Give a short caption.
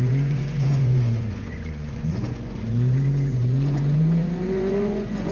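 Off-road 4x4 jeep engine revving in three hard surges that rise and fall in pitch, with a steady engine hum beneath: a vehicle stuck in slippery mud trying to pull free.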